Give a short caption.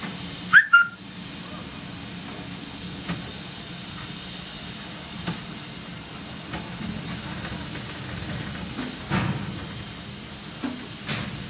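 Steady hiss and low hum of a 12-ton jib crane's machinery running, heard inside the operator's cab as the crane slews with a load.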